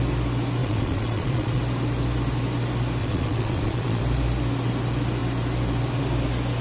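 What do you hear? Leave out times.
Steady low hiss with a constant low hum from a steamer on the stove.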